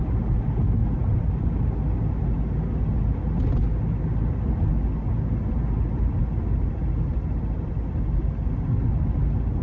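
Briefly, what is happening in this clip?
Steady low rumble of a car driving along the road, engine and tyre noise, with a couple of faint clicks.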